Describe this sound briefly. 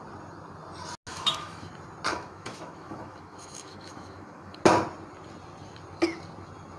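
A few sharp knocks and clicks of a spatula and utensils against a flat iron griddle, about four in all.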